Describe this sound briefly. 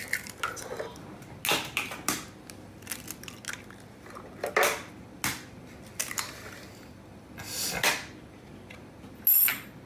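Eggs being cracked one after another into a ceramic dish: a long run of sharp shell cracks and crunching as shells are broken open.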